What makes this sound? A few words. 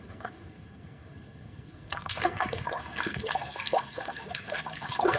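water splashing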